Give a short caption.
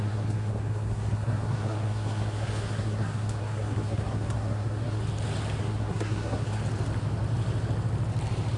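A boat engine idling: a steady low drone with a fast, even throb.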